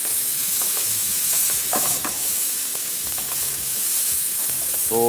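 Chopped onion and green chillies sizzling in hot oil in a frying pan, stirred with a spatula that scrapes and clicks against the pan.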